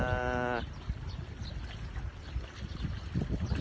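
A man's voice holding one drawn-out, steady note for under a second, which trails off an exclamation. It is followed by a low rumbling noise for the rest of the time.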